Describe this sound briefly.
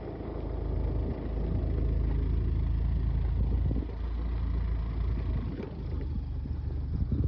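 Wind buffeting the phone's microphone in uneven gusts, a low rumble that swells and drops.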